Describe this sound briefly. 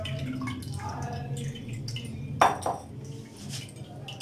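Sweet potato and custard mixture poured and dripping through a steel mesh strainer into a glass bowl, with a few sharp clinks of the strainer, spoon and bowls.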